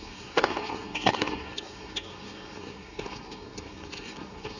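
Tennis ball struck by racquets during a point on a hard court: a sharp serve hit about half a second in, a return about a second in, then fainter hits and bounces.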